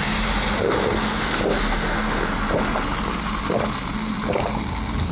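Freshly poured Sprite fizzing in a glass, a steady hiss of bubbles slowly fading, with about five gulps of the fizzy drink being swallowed roughly a second apart, close to the microphone.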